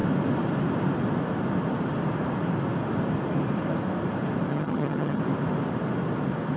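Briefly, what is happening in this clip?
Running noise of a 700 Series Rail Star Shinkansen, heard from inside the passenger car.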